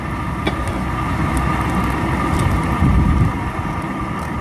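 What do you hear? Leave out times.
Blower-fed forge fire heating an iron wheel tyre.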